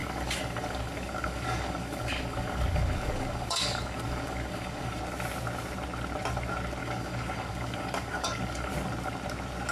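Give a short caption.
Coconut-milk sauce bubbling in an aluminium pot, with a few sharp clinks of a metal spoon against the pot as seasoning goes in and the stew is stirred.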